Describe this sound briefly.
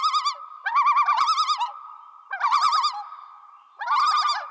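Common loon yodelling: about a dozen loud, wavering phrases repeated one after another with short gaps. The yodel is the male loon's territorial call.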